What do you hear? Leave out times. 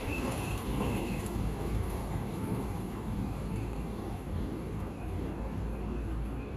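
Steady rush of road traffic on a highway: cars, minibuses and heavy trucks passing, with wind rumbling on the microphone.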